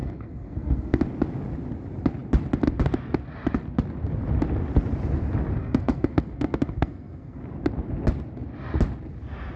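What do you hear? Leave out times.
Fireworks display.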